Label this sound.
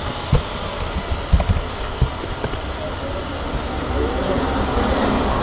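thumps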